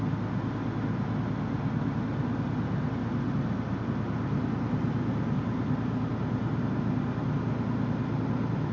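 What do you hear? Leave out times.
Heavy-haul truck and trailer rolling slowly with a steady, even low engine noise and road rumble, unchanging throughout.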